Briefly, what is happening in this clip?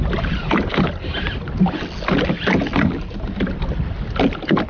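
Choppy sea slapping and sloshing against the hull of a Sea-Doo GTX jet ski in irregular splashes, over a steady low wind rumble on the microphone.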